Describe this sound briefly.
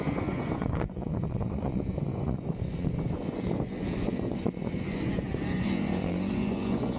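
Honda CRF300L's single-cylinder four-stroke engine running while the bike is ridden.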